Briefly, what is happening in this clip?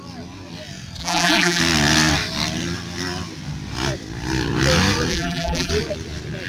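Motocross dirt bike engines revving, their pitch rising and falling as the throttle is worked.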